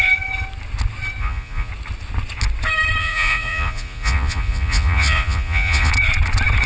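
Mountain bike rattling and rumbling down a rough, rocky trail, heard through a handlebar-mounted camera, with brakes squealing in short high-pitched spells a few times.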